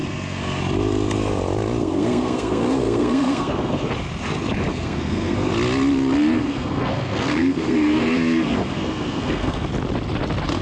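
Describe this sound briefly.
KTM dirt bike engine heard from on board at race pace, revving up and down again and again as the rider works the throttle and gears.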